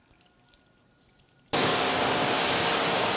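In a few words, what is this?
water spray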